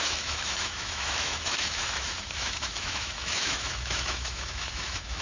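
Dry fallen autumn leaves rustling and crunching as a dog scrambles through them, with three louder crunches about a second and a half apart.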